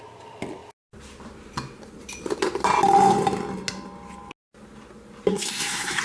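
Chestnuts clatter into a stainless steel pressure-cooker inner pot, then water is poured over them from a plastic bowl, splashing steadily from about halfway through.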